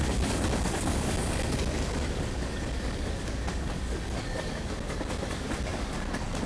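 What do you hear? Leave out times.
Covered hopper cars of a freight train rolling past close by: a loud, steady rumble of steel wheels on rail, with clicking from the wheels passing over the rail joints.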